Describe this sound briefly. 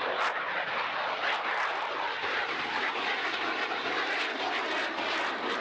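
Saab JAS 39 Gripen fighter's single Volvo RM12 turbofan at full power as the jet climbs past: loud, rushing jet noise that builds.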